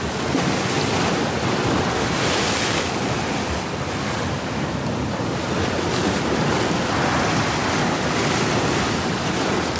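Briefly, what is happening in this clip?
Sea waves washing against a rocky shoreline, a steady rush that swells and eases gently, with wind buffeting the microphone.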